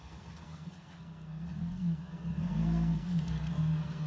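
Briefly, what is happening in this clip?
Off-road 4x4's engine revving under load as it pushes through a mud- and water-filled rut, its pitch rising and falling again and again.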